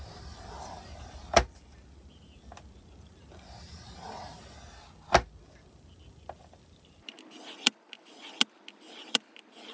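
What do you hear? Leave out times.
A scoring tool drawn along the grooves of a Scor-Pal scoring board, scoring lines into paper. A couple of single sharp clicks come first.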